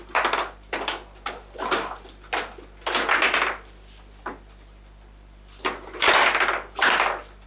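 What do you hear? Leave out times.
Table football in play: plastic figures striking the ball and the rods knocking against the table make a run of irregular sharp knocks and clacks.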